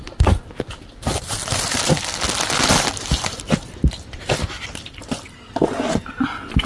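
Rustling, crinkling noise that swells for about two and a half seconds, starting just over half a second in, among scattered small knocks and clicks.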